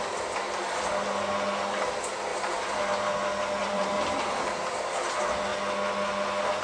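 Electric hand mixer running steadily, its beaters working a thick, grainy mixture in a stainless steel bowl.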